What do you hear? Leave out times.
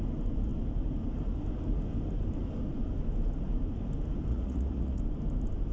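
Steady low rumble of tyre and engine noise heard inside a car's cabin while it cruises along an open road.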